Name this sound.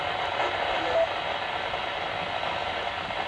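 radio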